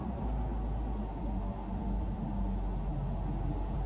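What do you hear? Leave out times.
Crane engine running, heard from inside the operator's cab.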